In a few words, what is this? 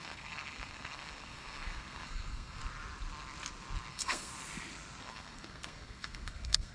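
insects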